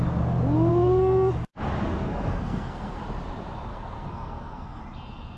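Road traffic: a vehicle's engine hum with a short rising whine, then a steady rush of traffic noise that slowly fades.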